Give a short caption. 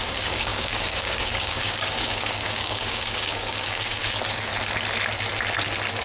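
Rohu fish steaks deep-frying in hot oil in a kadhai: a steady sizzle full of small crackles and pops.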